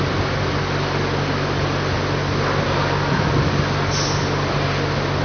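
Steady low hum with a hiss over it, and one brief high hissing sound about four seconds in.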